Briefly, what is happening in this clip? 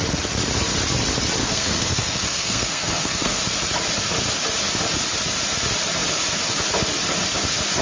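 Soybean-processing machinery running with a loud, steady rushing noise that has no clear pitch, as soybeans are poured into it.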